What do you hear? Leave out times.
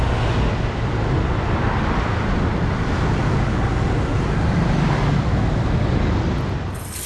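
Wind rushing over the microphone of a moving motorbike, with road noise.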